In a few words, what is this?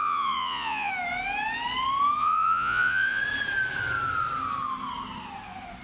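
fire engine siren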